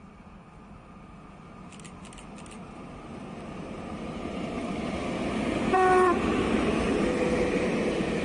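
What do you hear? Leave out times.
Freight train of loaded open coal wagons behind an electric locomotive approaching and passing, its rumble growing steadily louder.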